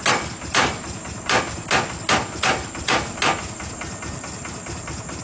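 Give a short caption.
Hammer blows on nails driven into a tree trunk to fix a metal sign.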